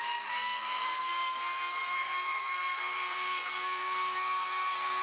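Start-up of Brutus's 46-litre 12-cylinder BMW aero engine: a loud, steady high-pitched whine that dips slightly in pitch near the end.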